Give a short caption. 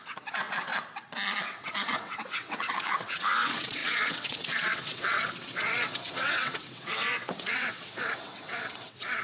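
Ducks calling: many short, harsh calls in quick succession.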